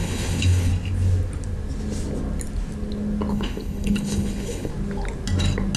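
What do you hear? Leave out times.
Metal spoon scraping and clinking against a white ceramic plate, gathering up the last smear of thick yogurt. The scraping is steady.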